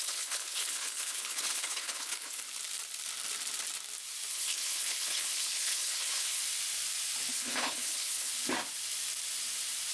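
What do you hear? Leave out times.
Chopped cabbage sizzling steadily in a hot frying pan while it is stir-fried with a wooden utensil.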